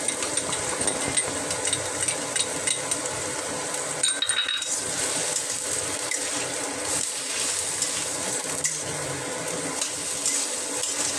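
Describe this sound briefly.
Metal spatula stirring and scraping celery and cashew nuts in a wok, with sizzling and repeated clinks against the pan. A steady mechanical hum runs underneath.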